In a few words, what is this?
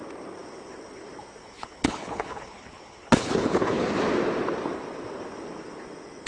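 Roman candle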